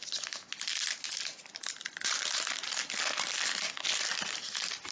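Foil trading-card booster pack wrapper crinkling as it is pulled open by hand. The crackle comes in two stretches, a shorter one about a second in and a louder, longer one from just past two seconds until near the end.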